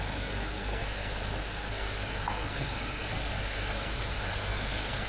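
Thick onion-tomato masala cooking in an aluminium pressure-cooker pan on the stove, giving a steady low hiss, with one faint click about halfway through.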